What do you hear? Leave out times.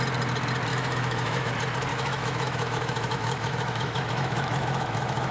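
Yamaha R1-Z's 249 cc two-stroke parallel twin idling steadily on its stock exhaust.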